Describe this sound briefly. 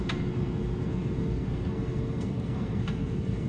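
Quickie power wheelchair driving: its motors hum steadily with a low rumble from the wheels rolling on the store floor, plus a few faint clicks.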